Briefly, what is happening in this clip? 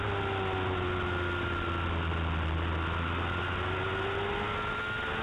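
Honda CBR250RR inline-four race engine heard from an onboard camera under heavy wind rush.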